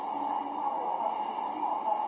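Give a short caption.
Steady, muffled hiss of noise with no clear words, strongest in the low-middle range.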